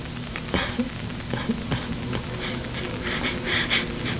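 Low room tone with a faint steady hum and a few small clicks, then a man's short, breathy, wheezy laugh near the end.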